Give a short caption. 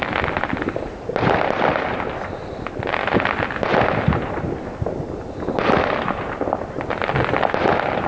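New Year's Eve fireworks going off.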